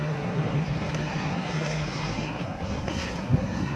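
A pestle mashing and stirring a wet paste of raw crayfish in a mortar: soft squelching and scraping over a steady low hum, with a light knock about three and a half seconds in.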